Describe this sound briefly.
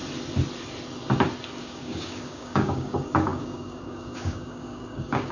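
A spatula knocking and scraping against a steel saucepan as thick mango pulp is stirred while it reduces on low heat: several faint, short knocks at irregular intervals.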